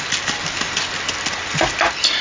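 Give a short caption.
Light taps and knocks of a decorated MDF heart being tapped to shake excess glass glitter off into a plastic tray.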